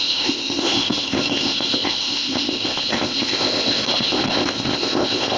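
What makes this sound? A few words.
cricket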